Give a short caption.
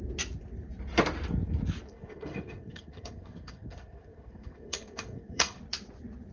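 Irregular gunshots at a shooting range: about ten sharp cracks, single shots and a few quick pairs.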